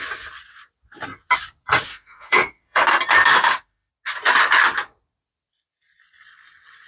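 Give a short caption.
Thin sheet-metal heat shield and tools handled on a sheet-metal work tray.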